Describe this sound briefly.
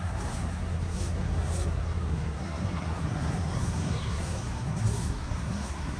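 A motor vehicle's engine running.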